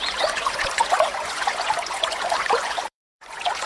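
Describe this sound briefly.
Looped background track of trickling, streaming water.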